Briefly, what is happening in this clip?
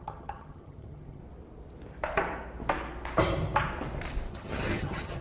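A few sharp clicks and taps.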